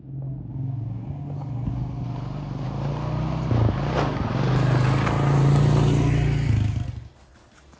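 ATV (quad bike) engine running as it is driven across an icy yard, growing louder as it comes closer, then cutting off abruptly about seven seconds in.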